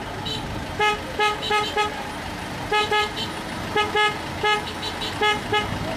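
Car horn tooting in short beeps, all on one pitch, in quick runs of two or three, over a low rumble of traffic.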